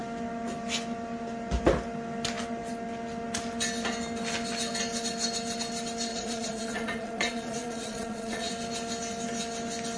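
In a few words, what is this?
wire brush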